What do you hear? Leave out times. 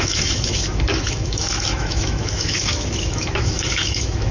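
A hand mixing oyster mushroom strips with beaten egg and spices on a plate: wet squelching, with a few sharp clicks scattered through.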